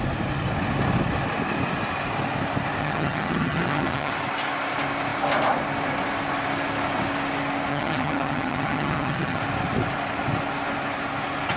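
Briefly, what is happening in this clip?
International DT466 diesel engine idling.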